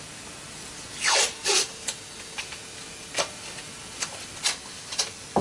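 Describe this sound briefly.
Irregular small clicks and knocks, a dozen or so spread unevenly.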